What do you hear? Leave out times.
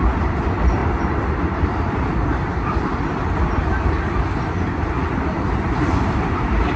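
An R46 New York subway car running on elevated track, heard from inside the car: a steady rumble of wheels on rail.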